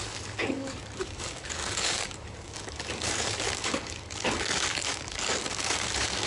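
Plastic carrier bag and clear plastic wrapping crinkling and rustling in irregular bursts as items are pulled out by hand, loudest about halfway through.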